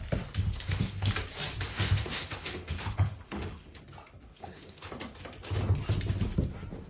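Dogs romping on a hardwood floor and rugs: a fast scramble of paws, scuffs and thuds, in two spells with a quieter stretch between.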